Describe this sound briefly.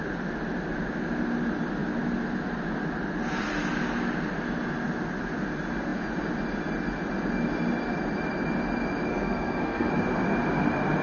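Moscow Metro train pulling out of the platform.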